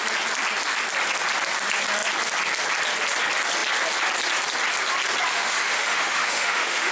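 Audience applauding steadily, dense clapping that goes on without a break.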